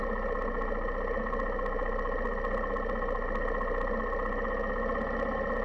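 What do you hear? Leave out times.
Suzuki Intruder 125's single-cylinder engine idling steadily, heard through a handlebar-mounted camera that picks up the bike's vibration as a constant buzzing drone.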